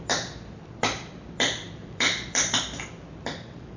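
Light hand claps, about seven short sharp claps at an uneven pace.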